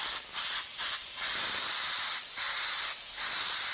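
Airbrush spraying paint heavily onto a cotton t-shirt: a steady hiss of compressed air and atomised paint.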